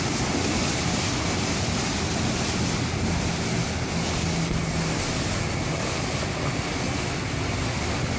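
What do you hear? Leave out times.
Soft-touch automatic car wash at work: a steady rush of water spray and spinning foam brushes over a low machine hum.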